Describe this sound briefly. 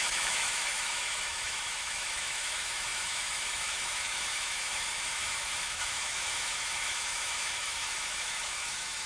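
LNER K4 class 2-6-0 steam locomotive, stationary, blowing off steam.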